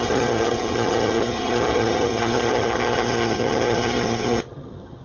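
AC TIG welding arc on an aluminium plate from a Sanjoe TIG200P AC/DC welder: a loud, steady tone over a hiss. It cuts off suddenly about four and a half seconds in as the arc is broken.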